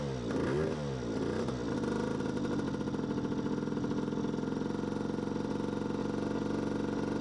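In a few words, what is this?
motorcycle engine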